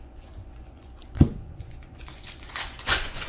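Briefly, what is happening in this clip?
Foil trading-card pack wrappers being torn open and crinkling as cards are handled, in several short swishes.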